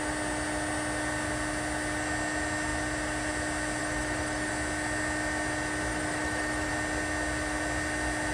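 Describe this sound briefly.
Small handheld heat gun running steadily with an even whine while it shrinks heat-shrink tubing over a soldered wire splice.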